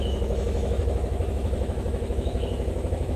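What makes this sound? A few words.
fibreglass panel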